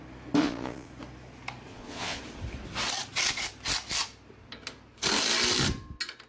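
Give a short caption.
Clicks and clinks of tools on metal.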